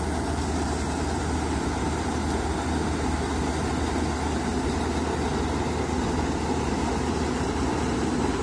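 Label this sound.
combine harvester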